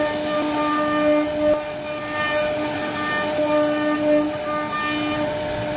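CNC router spindle whining steadily as its bit carves a relief pattern into a wooden door panel, the tone growing louder and softer in stretches as the cut goes on.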